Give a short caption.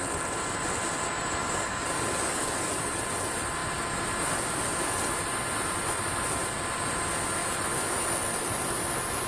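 Rush of airflow and a high motor whine recorded on board an RC model plane in flight.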